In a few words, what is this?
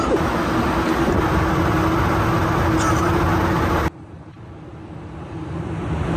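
jet aircraft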